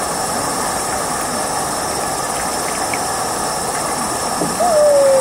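Steady chirring of crickets with a faint hiss. Near the end an owl hoots: one drawn-out note that slides down a little in pitch.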